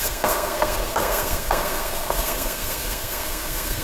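Chalk writing on a blackboard: faint scratching with a handful of light, sharp taps as the chalk strikes and moves across the board.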